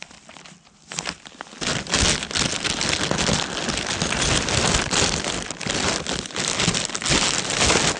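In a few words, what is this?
crackling noise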